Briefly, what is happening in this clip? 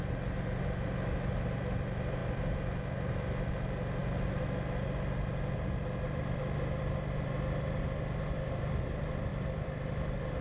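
Yamaha Tracer 700's parallel-twin engine running at a steady cruise, pitch holding level, mixed with wind and road noise on a bike-mounted camera microphone.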